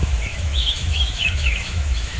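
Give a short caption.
Small birds chirping over a low rumbling background noise, with a few faint soft footsteps.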